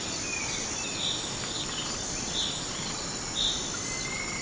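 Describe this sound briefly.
Steady high-pitched insect chorus with several birds calling over it.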